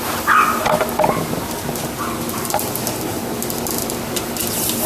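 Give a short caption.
Steel cleaning rod clinking and scraping in a Mosin-Nagant 91/30 rifle's bore as a patch soaked in Hoppe's No. 9 is pushed through. Scattered sharp metal clicks.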